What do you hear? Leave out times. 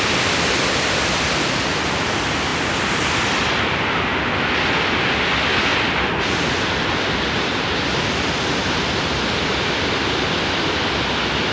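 Steady rush of white water from the cascades of Wahkeena Falls tumbling over rocks.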